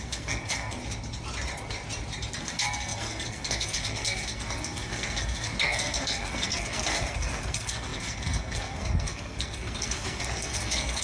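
Footsteps of a person and a dog walking on a metal grate catwalk: irregular clicks and taps, over a steady low rumble.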